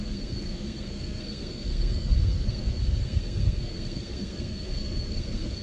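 Wind buffeting the microphone, a low uneven rumble that swells and fades, over a steady high-pitched whine.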